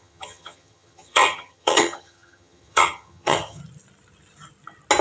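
Spatula stirring chicken in a stainless steel pan, knocking and scraping against the metal in a series of sharp taps, several loud ones about half a second apart.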